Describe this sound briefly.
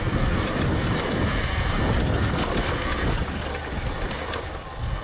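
Ride noise from a Talaria electric dirt bike on a forest trail.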